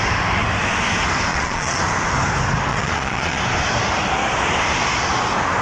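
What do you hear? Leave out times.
Steady rumble of road traffic.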